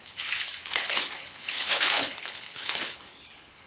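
Plastic stretch wrap being slit with a knife and pulled off a wrapped metal part, crinkling in several irregular bursts that die down after about three seconds.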